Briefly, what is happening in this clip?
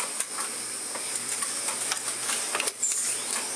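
Film capacitor winding machine spinning.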